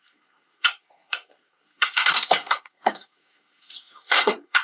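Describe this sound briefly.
A few scattered clicks and knocks of the dough hook and bowl being handled.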